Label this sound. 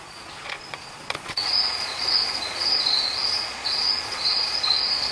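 cricket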